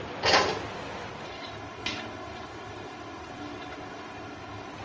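Cooking oil sizzling steadily in a steel wok as fried sweet potato chunks are lifted out with a metal strainer and spatula. A sharp metal clatter about half a second in and a lighter one about two seconds in.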